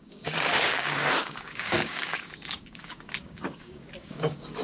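A nylon stuff sack rustling for about a second, then scattered light clicks and clinks of camping stove gear and a steel pot being handled.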